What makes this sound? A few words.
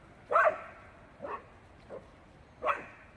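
dog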